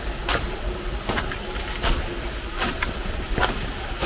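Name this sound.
footsteps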